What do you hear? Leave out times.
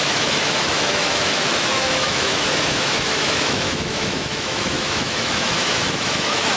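Waterfall: white water rushing steadily down rock cascades, a dense, even rushing noise throughout.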